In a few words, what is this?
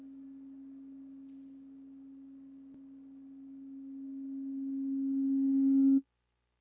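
tone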